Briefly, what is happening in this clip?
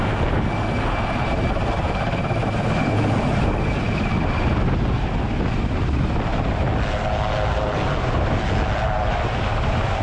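RAF Puma twin-turbine helicopter running steadily, rotor and engines together, with a steady high turbine whine over a low hum.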